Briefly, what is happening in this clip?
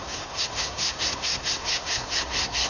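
An 18 tpi hacksaw blade in a small handle sawing through a freshly cut green branch of sappy wood.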